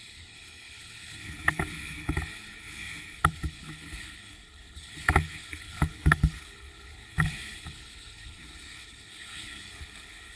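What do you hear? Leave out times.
Radio-controlled helicopter's rotor whirring steadily, its pitch shifting slightly.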